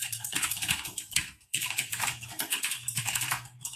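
Fast typing on a computer keyboard, a quick run of key clicks with a brief pause a little before halfway.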